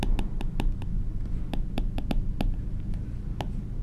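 Stylus tapping and clicking on a tablet screen while handwriting: an irregular run of short, sharp clicks over a low, steady hum.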